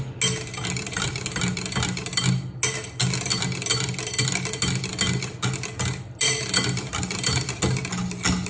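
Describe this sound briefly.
Wire whisk beating thick homemade mayonnaise in a glass bowl: the metal whisk scrapes and clicks against the glass.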